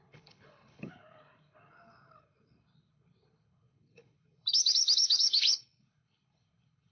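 Female scarlet minivet (mantenan) calling: a burst of about eight quick, high, down-swept notes lasting about a second, a little past the middle, with fainter sounds before it.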